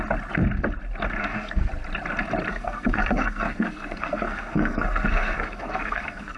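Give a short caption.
Kayak being paddled: water washing and lapping along the hull of an inflatable kayak.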